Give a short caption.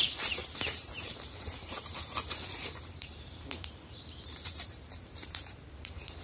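Small songbirds singing.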